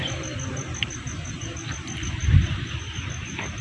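An insect calling in a steady high pulse, about five pulses a second, over faint rustling and clicks of grass and twigs underfoot. A single low thump about two and a half seconds in is the loudest sound.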